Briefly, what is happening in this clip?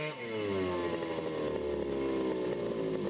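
Two-stroke racing kart engine heard from onboard, its pitch wavering up and down as the kart runs the dirt oval.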